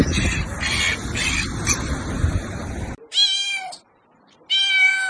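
Wind and surf noise with a few faint gull calls. After an abrupt cut, a domestic cat meows twice, two clear calls each just under a second long.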